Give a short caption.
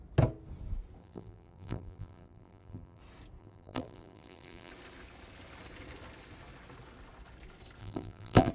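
Pot of cooked pasta drained into a colander in a kitchen sink: a few sharp metal clinks.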